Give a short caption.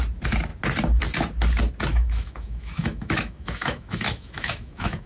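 A deck of oracle cards being shuffled by hand.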